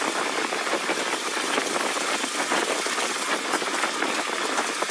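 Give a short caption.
Cloth rubbing antique wax onto a wooden baton as it spins back and forth on a spring pole lathe: a steady crackling hiss with many small irregular clicks.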